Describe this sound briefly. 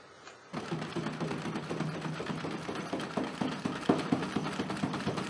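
Boston Dynamics Cheetah robot galloping on a treadmill.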